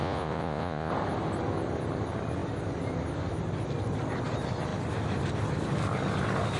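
A steady engine drone with a faint low hum.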